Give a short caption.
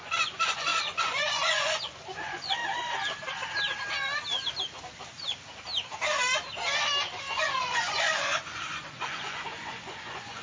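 Chickens calling: roosters crowing again and again with clucking, in clusters of overlapping calls.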